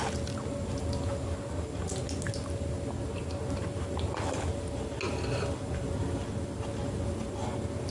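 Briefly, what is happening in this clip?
A spoon scooping thick, wet multani mitti clay paste from a metal bowl, with squishy wet mouth sounds as the paste is eaten and scattered sharp clicks of spoon on bowl.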